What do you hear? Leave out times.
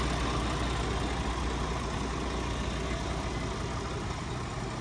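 Scania P370 tipper truck's 9-litre five-cylinder diesel engine idling steadily.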